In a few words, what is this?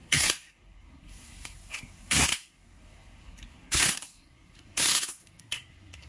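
knocks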